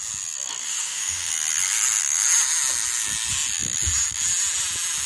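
Conventional lever-drag fishing reel's drag buzzing steadily as a hooked sturgeon runs and pulls line off the spool, with a few low thumps mixed in.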